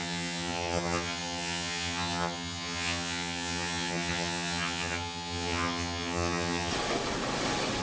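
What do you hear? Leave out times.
Sawmill machinery running in a band sawmill hall.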